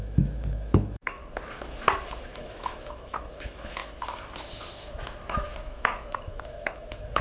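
A wooden pestle pounding in a white ceramic mortar: a run of knocks, about three a second. The first few are dull thuds; after a break about a second in they turn sharp and clicky.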